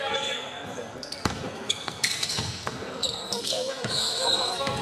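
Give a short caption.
Basketball being played on a hardwood gym floor: the ball bouncing, sneakers squeaking on the court, and players and spectators calling out, all echoing in the hall.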